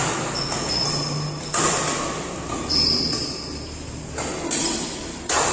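Badminton rally: the shuttlecock is struck by rackets about six times, roughly once a second, each sharp hit echoing in a large hall, with high squeaks of shoes on the court floor.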